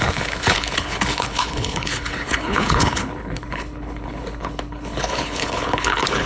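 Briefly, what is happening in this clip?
A cardboard-backed plastic blister pack of Pokémon cards being torn open by hand, the clear plastic crinkling and the card backing tearing in repeated irregular bursts as the blister is peeled away.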